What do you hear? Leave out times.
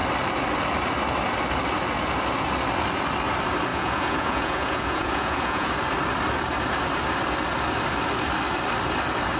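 Burner of a 1951 Coleman M1950 pressurized gasoline stove burning with a steady rushing hiss.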